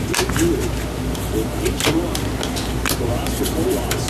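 A hand-held stack of Bowman Chrome trading cards being flipped through one card at a time: four sharp card snaps about a second apart, with a few lighter ticks between them, over faint background noise.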